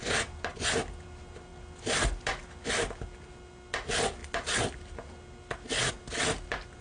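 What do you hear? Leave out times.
Orange peel being zested on a handheld metal rasp grater.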